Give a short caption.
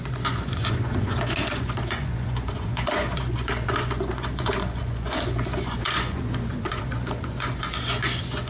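Irregular small plastic clicks and taps from hands handling the valve, push-fit fittings and tubing of an Aquaphor RO 101 reverse-osmosis filter. The clicks sit over a faint steady low hum.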